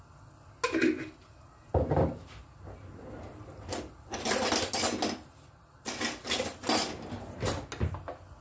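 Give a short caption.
Dried herbs shaken and tapped out of a glass jar into an enamel pot, with several sharp clinks and rattles.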